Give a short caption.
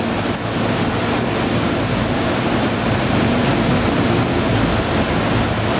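Steady rush of wind and water heard from aboard a moving harbour tour boat, with wind buffeting the microphone and the boat's engine running underneath.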